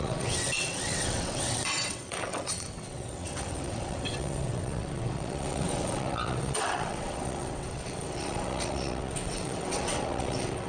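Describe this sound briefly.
Scattered metal clinks and taps as a motorcycle crankshaft half and its bearing are handled against a steel press block.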